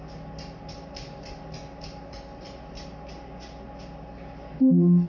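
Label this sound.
smart speaker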